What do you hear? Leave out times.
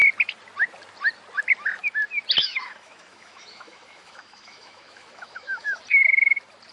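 Female white-rumped shama (murai batu) calling: a varied run of short whistled notes, chirps and fast rattling trills in separate phrases, with short pauses between them. This female call is used to bring male shamas into breeding condition (birahi).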